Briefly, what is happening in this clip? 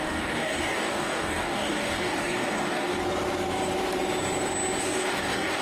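Tata diesel truck's engine running as it approaches, growing steadily louder as it comes near.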